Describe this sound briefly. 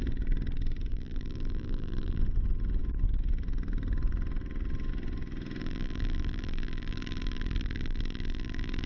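Single-cylinder diesel engine of a two-wheel walking tractor running steadily under load, pulling a trailer heavy with rice sacks across a soft field.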